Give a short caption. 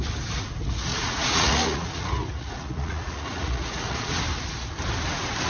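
Severe thunderstorm wind gusting with wind-driven rain, buffeting the microphone in a pulsing low rumble.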